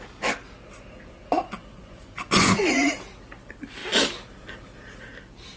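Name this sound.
human breath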